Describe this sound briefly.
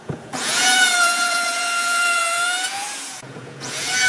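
Electric plunge router cutting rounded grooves into a wooden board, with a high whine from the spinning bit.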